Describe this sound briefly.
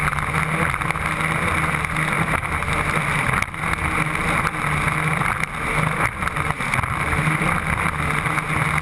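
The Stirling 34 raceboat's twin Yanmar 260 hp diesel engines running hard at speed on Arneson surface drives, mixed with the rush of wind and water. A loud, steady drone that holds the same throughout.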